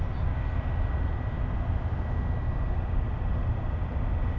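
Steady low rumble of outdoor background noise, with a faint steady high-pitched whine over it and no distinct sound events.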